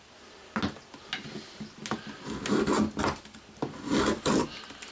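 A freshly honed Stanley chisel paring shavings off a softwood stick: several short rough scraping cuts about two seconds in, and more near four seconds. A single sharp knock sounds just under a second in.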